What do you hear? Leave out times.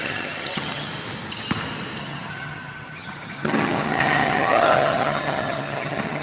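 Basketball game in an echoing indoor gym.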